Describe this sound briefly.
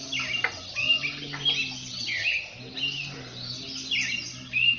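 Many small birds chirping and twittering in quick overlapping calls.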